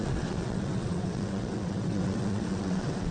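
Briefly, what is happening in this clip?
Surf and choppy water rushing and breaking, with wind buffeting the microphone, under the steady hum of a Regal 38 cruiser's outboard engines running at speed through the waves.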